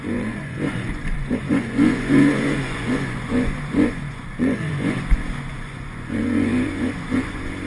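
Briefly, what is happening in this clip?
Enduro motorcycle engine recorded from the rider's helmet, revving up and dropping back again and again through gear changes.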